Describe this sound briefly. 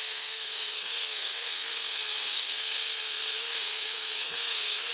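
Angle grinder clamped in a bench vise, running steadily with an abrasive disc: a motor hum under a strong high hiss.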